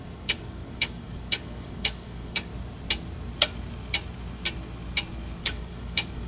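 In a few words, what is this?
clock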